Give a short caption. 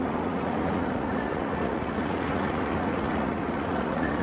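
Ship machinery running: the destroyer's engines and its harbour tug's engine make a steady drone with a low hum underneath.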